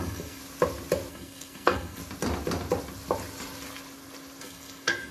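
A wooden spoon stirring and scraping onion-tomato masala as it fries and sizzles in oil in an aluminium pot, with a few sharp knocks of the spoon against the pot. The masala is being fried down until the oil separates.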